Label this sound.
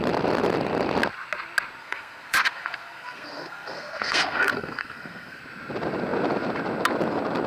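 wind noise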